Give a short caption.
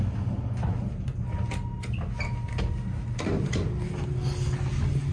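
Dover traction elevator car with its doors open over a steady hum. Button clicks and a brief tone come through.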